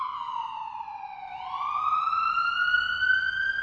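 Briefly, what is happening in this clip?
Emergency vehicle siren sounding a slow wail.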